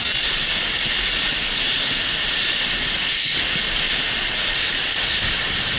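Dog sled runners hissing steadily over packed snow while the husky team pulls, with one brief louder hiss about three seconds in.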